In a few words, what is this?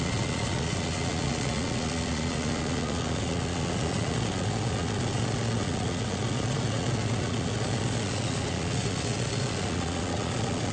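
welding machine engine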